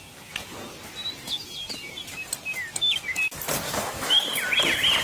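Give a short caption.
Small birds chirping outdoors in a run of short, high chirps and quick glides.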